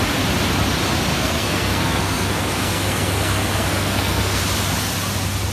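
Ocean surf breaking and washing up the beach, a steady rushing hiss.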